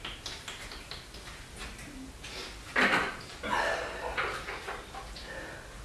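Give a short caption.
Light clicks and knocks of a drinks bottle and small objects being handled and set down on a wooden sideboard.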